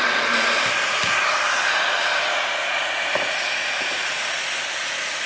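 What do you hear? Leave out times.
Hot water poured in a steady stream from a Proctor Silex electric hot pot into a ceramic mug.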